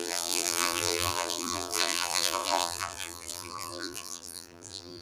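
Tamarind water poured from a cup into a pan of gravy, a faint splashing trickle that tapers off about three and a half seconds in, followed by a few light scrapes of a spoon stirring in the pan.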